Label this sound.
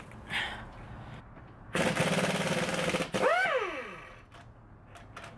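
impact wrench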